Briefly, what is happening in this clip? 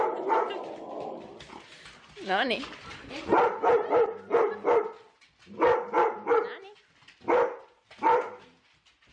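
Huskies howling and whining in excited greeting.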